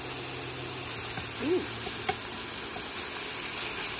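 Raw ground beef sizzling with a steady hiss in a hot cast-iron skillet alongside browned chorizo, with a spatula breaking the meat up later on.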